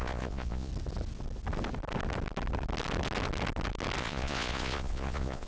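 Strong hurricane wind blasting across the microphone, a heavy low rumble that gusts up and down with no letup.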